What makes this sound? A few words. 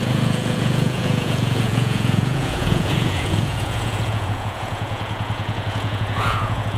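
snowmobile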